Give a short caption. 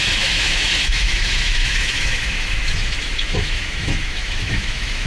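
Water rushing and splashing through a fish pump's dewatering box, pouring over a perforated grate carrying juvenile salmon.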